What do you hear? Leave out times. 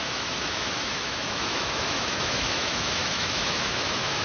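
Black Sea surf.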